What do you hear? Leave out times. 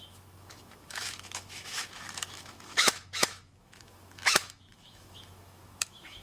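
Sharp plastic-and-metal clicks and clacks from a G&G CM16 R8 airsoft rifle being handled, with its magazine taken out.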